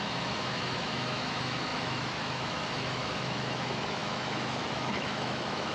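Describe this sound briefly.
Pickup truck engine running steadily as it slowly pulls a loaded utility trailer across gravel.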